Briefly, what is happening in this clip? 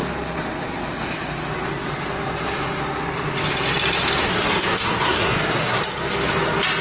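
TCM diesel forklift engine running steadily while it lifts a heavy machine frame.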